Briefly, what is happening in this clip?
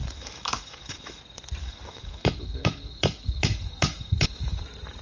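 A nail being hammered into a pine trunk.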